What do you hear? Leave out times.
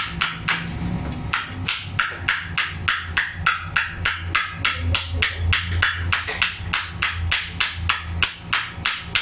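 Motorcycle engine valve being hand-lapped into its seat in the cylinder head with coarse lapping compound.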